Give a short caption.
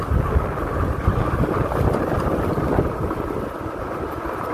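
Riding noise from an electric fat-tire bike: wind rushing over the microphone along with a steady low rumble from the tires rolling over sandy ground.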